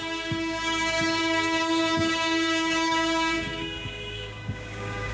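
A vehicle horn sounds one long steady blast for about four and a half seconds, with a few faint knocks, and other horn tones carry on near the end. It is the honking of a large vehicle convoy moving through the streets.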